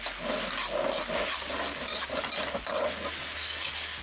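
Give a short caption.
Noodles sizzling in a hot wok while a metal wok spatula scrapes and clanks against the pan in quick, irregular strokes, stir-frying them with soy sauce.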